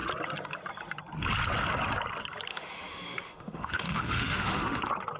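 Scuba diver's regulator breathing underwater, heard as surges of bubbling and rushing noise that come and go about every two seconds, three times.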